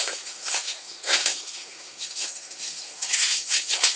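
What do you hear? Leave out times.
Irregular rustling and crunching as artificial plastic plants are handled with gloved hands and pushed down into decorative stones in a glass jar.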